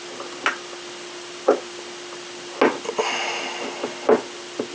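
Sharp metal clicks of steel M14 trigger-group parts as the hammer spring assembly is pressed into the trigger housing and held with a punch pin: four clicks about a second apart, the third the loudest, with a short scrape after it.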